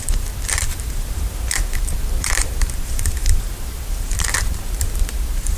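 Stickerless 3x3 speed cube being turned by hand: a few short plastic clicks as its layers snap round, spaced about a second apart, the last a quick double.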